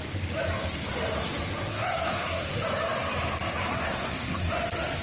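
A bird calling again and again in short notes, like farmyard fowl.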